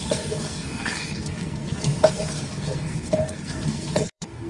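Wooden spoon stirring thick moong daal in a clay pot, the daal sizzling over the fire, with a few light knocks of the spoon against the pot. The sound stops abruptly near the end.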